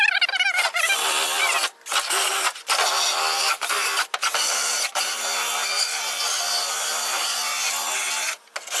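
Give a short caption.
Cordless drill spinning a wire wheel brush against a rusty steel differential cover, scouring off rust and gunk. It runs in many short spells that stop and start, with a steady motor whine under the scraping.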